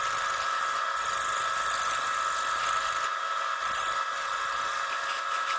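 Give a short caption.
A small electric motor running with a steady, even whine.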